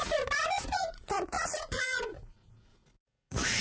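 A high-pitched voice, sliding up and down in pitch in several short phrases for about two seconds, then fading out. After a brief silence comes a short, loud burst of hiss-like noise near the end.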